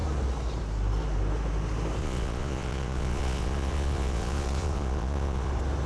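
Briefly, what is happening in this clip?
Vehicle driving along a wet street, heard from inside the cab: a steady low engine and road drone with tyre hiss off the wet asphalt.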